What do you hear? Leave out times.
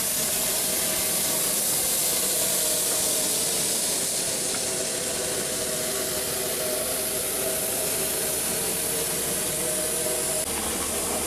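Steady hiss of escaping steam from GWR Hall-class steam locomotive No. 4965 Rood Ashton Hall.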